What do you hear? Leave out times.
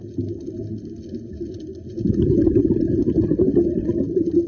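Scuba divers' exhaled bubbles from their regulators, heard underwater as a low bubbling rumble.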